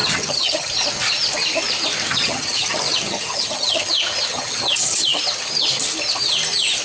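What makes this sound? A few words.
chick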